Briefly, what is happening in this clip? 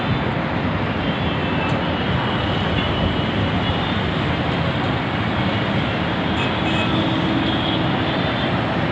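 Steady wash of road traffic noise from a busy multi-lane road: many cars and other vehicles passing together, with no single vehicle standing out.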